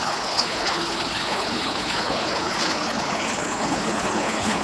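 Heavy vehicle engines, the fire engines at the scene, idling under steady road traffic noise, an even rumble and hiss. A short click about half a second in.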